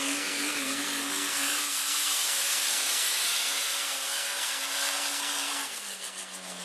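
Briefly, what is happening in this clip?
Turbocharged diesel pulling truck at full throttle hauling a weight-transfer sled.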